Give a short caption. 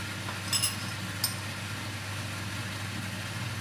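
Steady low mechanical hum with an even hiss, the constant running noise of a kitchen appliance.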